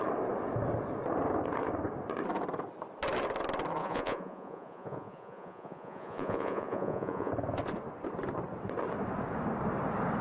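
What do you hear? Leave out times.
Bombs exploding and guns firing during an air raid: a run of separate bangs and blasts.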